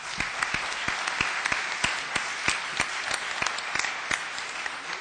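Audience applauding: many hands clapping, starting at once and thinning out near the end.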